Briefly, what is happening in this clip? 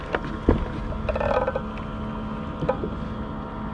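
A hooked sailfish leaping and splashing at the surface.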